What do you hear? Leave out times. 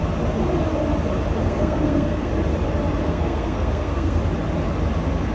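Steady low rumble of a Dubai Tram car running, heard from inside.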